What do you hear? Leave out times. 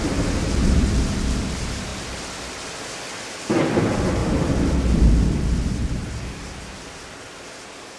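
Thunder over steady rain.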